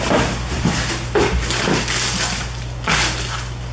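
Cardboard box and plastic-wrapped contents being handled: a few short knocks and rustles, the loudest about three seconds in.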